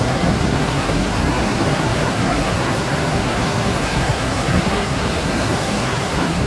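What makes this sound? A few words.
ocean surf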